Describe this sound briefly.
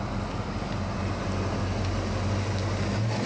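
Lowrider cars cruising slowly past.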